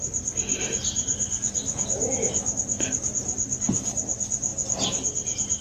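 Insect chirping steadily in the background: a high, pulsing trill at about seven pulses a second, with a couple of faint soft knocks about two and a half and three and a half seconds in.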